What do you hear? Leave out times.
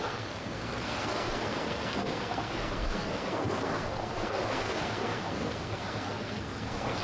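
Calm sea water lapping and sloshing against rocks in a narrow gully, coming in irregular surges.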